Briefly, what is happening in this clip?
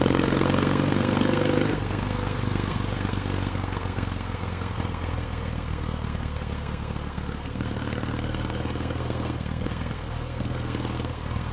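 Kawasaki W1 Special's 650 cc air-cooled vertical-twin engine.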